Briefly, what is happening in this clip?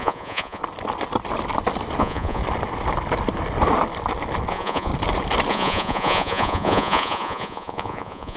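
Trek Slash 8 mountain bike rolling down a rocky trail: tyres crunching over loose stones, with a constant clatter of knocks and rattles from the bike as it bounces over rock.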